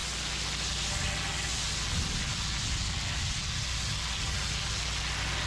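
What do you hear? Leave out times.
A pressure washer's high-pressure jet hissing steadily as a lance blasts dirt off brick block paving, over the steady hum of the machine's engine.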